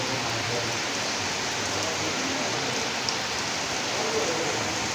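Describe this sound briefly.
Heavy rain pouring steadily onto trees and a wet tiled courtyard, a dense even hiss that grows slightly louder over time.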